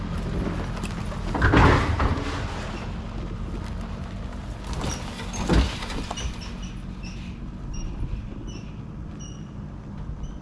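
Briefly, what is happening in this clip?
Mercedes Sprinter van's 3.0 L V6 diesel engine running steadily under load as it tows a loaded trailer up a dirt trail.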